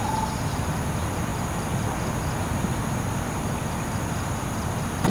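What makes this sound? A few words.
ambience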